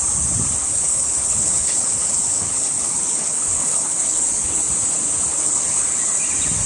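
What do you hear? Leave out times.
A steady, high-pitched insect chorus drones without a break.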